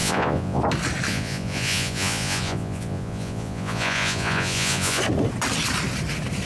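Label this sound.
paper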